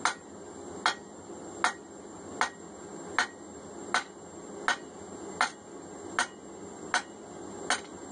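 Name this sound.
hammer on anvil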